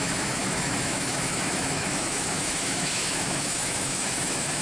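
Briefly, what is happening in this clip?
Automatic square-tube bending machine, driven by hydraulics and pneumatics, running: loud steady mechanical noise with a constant high hiss and a few short clicks as it works.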